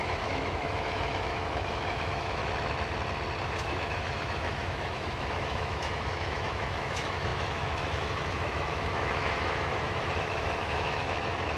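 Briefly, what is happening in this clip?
Diesel engines of County four-wheel-drive tractors running steadily under load as they pull ploughs.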